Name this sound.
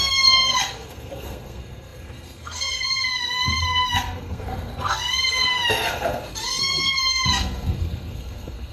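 cat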